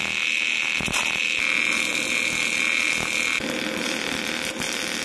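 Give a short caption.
TIG welding arc on aluminium, a steady buzzing hiss that shifts abruptly in pitch and level several times as different welds are run.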